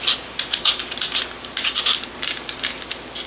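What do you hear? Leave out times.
Vegetable peeler scraping the skin off a potato in quick short strokes, coming in runs with brief pauses.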